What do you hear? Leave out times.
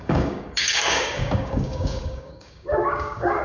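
A German Shorthaired Pointer puppy making short high whimpering cries.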